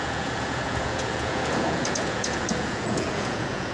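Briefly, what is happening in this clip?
Steady rumble of a heavy vehicle's engine running outdoors.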